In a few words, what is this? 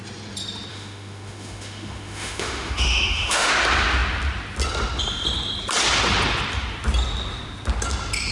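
badminton play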